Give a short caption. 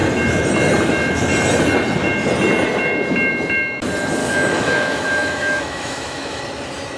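Double-stack intermodal freight cars rolling past, a loud steady rumble of wheels on rail with a faint rhythmic clatter over the joints, and a steady high-pitched squeal on top.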